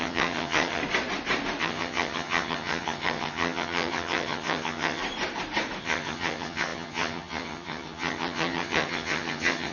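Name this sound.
machine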